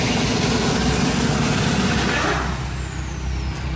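A motor vehicle engine running steadily, with a louder rush of noise from just after the start until about two and a half seconds in, then a faint falling whistle near the end.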